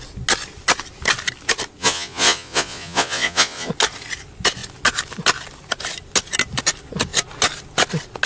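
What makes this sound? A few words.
clicks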